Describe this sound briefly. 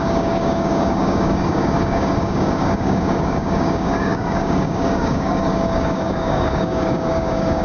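Karosa B961 articulated city bus heard from inside the passenger compartment while driving: a steady engine and drivetrain drone with road and rattle noise.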